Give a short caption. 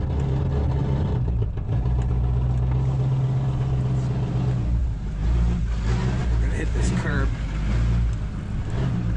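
A 2016 Duramax 6.6-litre V8 turbodiesel running steadily under light throttle as the pickup creeps forward, heard from inside the cab. Its turbo is destroyed and the exhaust is not connected to it, so the engine makes no boost and has no power.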